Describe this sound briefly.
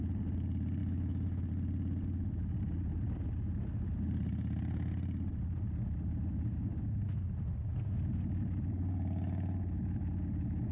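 Motorcycle engine and exhaust running steadily at a low cruising speed, heard close up from beside the rear wheel and exhaust, with slight rises and falls in pitch as the throttle changes.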